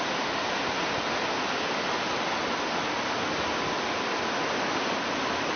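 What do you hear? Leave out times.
Upper Whiskeytown Falls, a tiered cascade over rock ledges, rushing steadily: an even, unbroken noise of falling water.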